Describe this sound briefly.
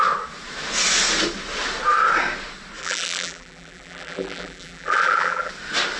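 A person breathing hard from exertion during bodyweight lateral lunges.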